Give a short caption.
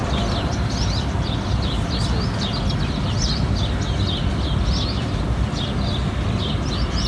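Many small birds chirping in the trees, a dense run of short, high calls all through, over a steady low background rumble.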